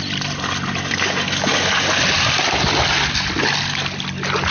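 Water splashing and sloshing as people run and wade through a flooded rice paddy. It builds in the middle and eases off near the end.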